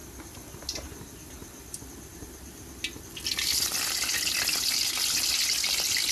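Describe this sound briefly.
Hot cooking oil in a wok crackling and spitting with scattered sharp pops that thin out.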